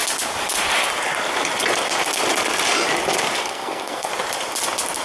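Wood campfire crackling, with irregular sharp pops several times a second.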